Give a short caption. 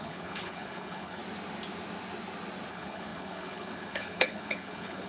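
Steel tongs clinking against a stainless steel bowl as net-tied blocks of boiled pork are lifted out of a wok of broth, over a steady kitchen hum.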